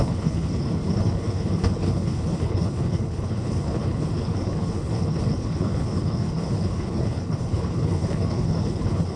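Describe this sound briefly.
Steady cabin noise of a Boeing 747 airliner on approach, heard from a window seat over the wing: a low drone of the jet engines and rushing air.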